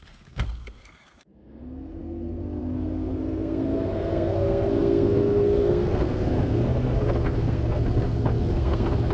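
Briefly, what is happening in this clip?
Bass boat outboard motor accelerating, its pitch rising as the boat gets up to speed.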